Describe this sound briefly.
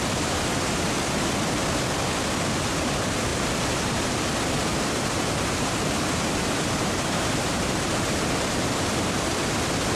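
Victoria Falls on the Zambezi River: a loud, steady rush of heavy falling water.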